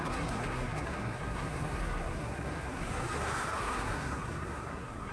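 Road traffic going by, one vehicle swelling up a little past the middle and fading away.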